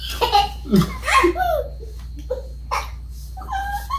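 People laughing in short bursts, strongest in the first second or two, with a few brief sounds of laughter later.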